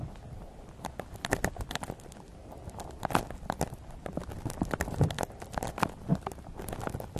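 Shaving cream foam being worked and squished by hand close to the microphone: a steady stream of irregular soft crackles and pops.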